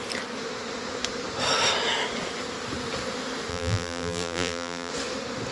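Honeybees buzzing around an apiary's hives, a steady hum, with a brief rustle about one and a half seconds in.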